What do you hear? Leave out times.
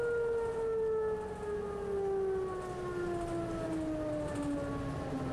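Allison EP 50 hybrid drive whining in a 2004 New Flyer DE60LF articulated bus, its pitch falling steadily throughout as the bus slows, over a low rumble.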